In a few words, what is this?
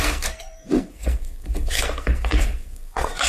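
hand saw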